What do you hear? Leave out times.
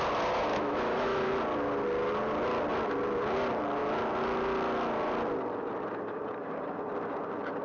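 Off-road race vehicle's engine revving and easing as it races over a rough dirt track, with road and wind noise, heard from the onboard camera.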